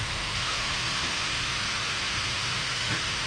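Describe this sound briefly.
Chunks of venison backstrap searing in hot oil in a cast-iron skillet, a steady sizzle.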